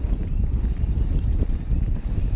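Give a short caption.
Wind buffeting the camera microphone and tyres rumbling over a dirt trail as a mountain bike descends at speed, with constant uneven rattling from the rough ground.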